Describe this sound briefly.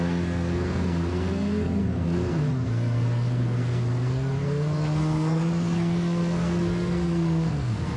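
Compact demolition derby car's engine revving up and falling back again and again as it accelerates and backs off.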